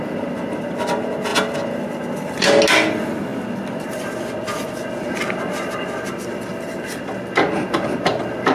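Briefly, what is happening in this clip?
Metal hand tools clinking and tapping against motorcycle parts and a metal skid plate.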